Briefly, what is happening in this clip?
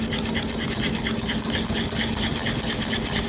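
Wire balloon whisk beaten fast by hand in a bowl, rapid, even, rhythmic strokes scraping and clicking against the bowl, whipping oil into an egg-based dressing as it thickens into an emulsion.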